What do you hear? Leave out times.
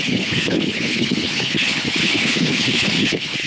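A crowded seabird colony of brown (common) noddies and sooty terns calling all at once: a constant din of many overlapping harsh, squealing cries, with short low croaks breaking through.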